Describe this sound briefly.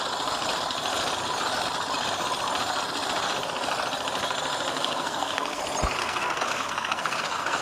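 Horse-drawn sickle-bar mower running through thick hay: a steady mechanical clatter of the reciprocating knife in its six-foot cutter bar and the wheel-driven gearing.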